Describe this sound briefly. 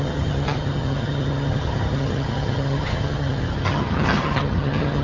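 Engine of a knuckleboom log loader truck running steadily under hydraulic load while the boom swings.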